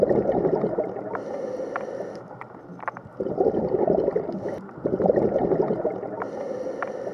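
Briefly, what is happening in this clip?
Scuba diver breathing through a regulator underwater.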